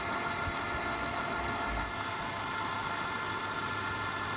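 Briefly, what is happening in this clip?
Metal lathe running under power with a steady whine, its insert tool cutting a pulley blank.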